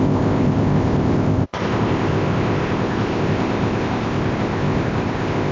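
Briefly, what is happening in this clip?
River in flood: a loud, steady rush of floodwater pouring over a weir and churning downstream.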